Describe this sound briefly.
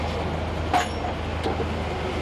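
Turbocharged diesel engine of a limited pro stock pulling tractor idling steadily after a pull.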